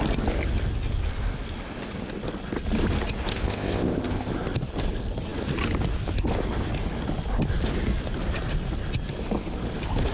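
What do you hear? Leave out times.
Mountain bike descending dirt singletrack: wind buffeting the microphone over a steady rumble of tyres on the trail, with frequent clicks and rattles from the bike as it rolls over rocks and roots.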